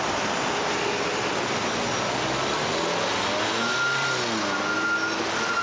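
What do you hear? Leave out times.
Road traffic driving over a railroad crossing: cars and a school bus passing with engines accelerating and tyres on the pavement.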